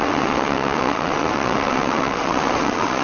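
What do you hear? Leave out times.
Steady hum and hiss of a JR series 373 electric train standing at a station.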